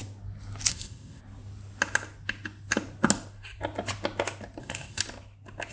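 Small hex screwdriver working socket screws into nuts through stacked acrylic panels: irregular sharp clicks and taps of metal on plastic, some in quick clusters.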